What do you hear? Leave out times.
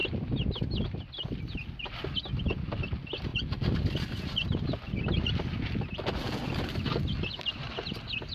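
A flock of young broiler chicks peeping constantly, many short high calls overlapping, over a low rumble that rises and falls.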